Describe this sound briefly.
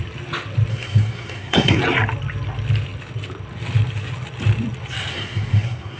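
A cooking utensil stirring vegetables and coconut milk in a wok on the stove.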